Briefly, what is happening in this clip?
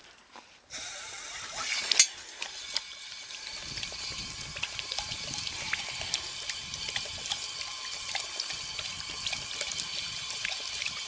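Outdoor pedestal drinking fountain switched on, its water stream hissing steadily.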